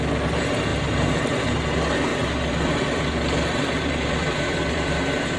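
Brown & Sharpe No. 2 horizontal milling machine running steadily while its arbor-mounted cutter takes a 0.1-inch-deep cut in metal at 75 RPM and 4.5 inches per minute of table feed, with a low hum under it.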